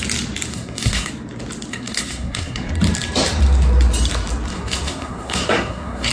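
Close-up chewing of gummy candy: many small, irregular mouth clicks and smacks, with a soft low thump about three seconds in.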